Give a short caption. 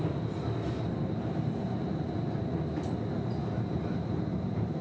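Portland streetcar running along its track, heard from inside the passenger cabin: a steady, even rumble with a faint high whine held throughout.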